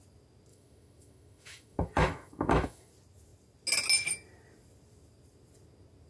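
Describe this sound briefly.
Silicone spatula beating a thick flour-and-water sourdough starter in a ceramic bowl.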